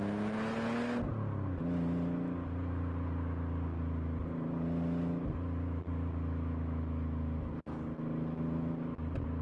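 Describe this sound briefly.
Alfa Romeo 156's 2.5-litre Busso V6 through a Novitec aftermarket exhaust, heard from inside the moving car.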